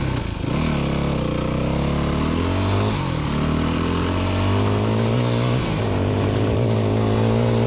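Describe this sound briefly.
Yamaha WR250F dirt bike's four-stroke single-cylinder engine being ridden, its pitch rising and falling over and over as the throttle opens and closes.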